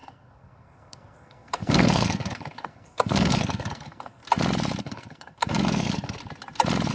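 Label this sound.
leaf blower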